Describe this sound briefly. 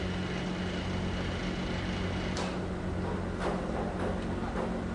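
Steady low hum of factory machinery.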